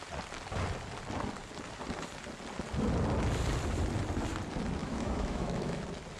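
Steady rain falling on a tarp, with a rumble of thunder that starts suddenly about two and a half seconds in and fades out a few seconds later.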